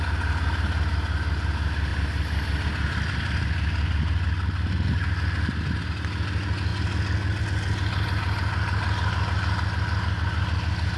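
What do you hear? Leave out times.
Two TE33AC diesel-electric locomotives' GEVO-12 diesel engines running under load with a loud, steady low drone as they haul a freight train slowly closer.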